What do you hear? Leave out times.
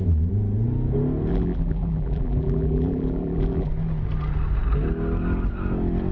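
Honda S2000's 2.2-litre four-cylinder engine heard from inside the cabin, revving up to around 8,000 rpm and dropping back again and again between full throttle and lifting off. Brief tire squeal comes in at points.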